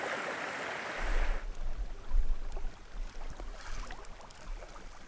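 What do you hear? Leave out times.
Shallow river rushing over rocks in a riffle, a steady even rush of water.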